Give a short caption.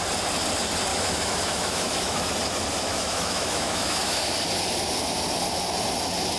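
Maize thresher running steadily, a loud continuous mechanical noise.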